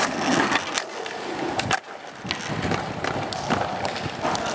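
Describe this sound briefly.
Skateboard wheels rolling over stone paving tiles, a loud continuous rumble broken by a few sharp clacks of the board.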